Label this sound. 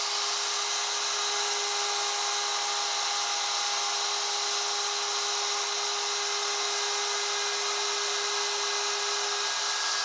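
router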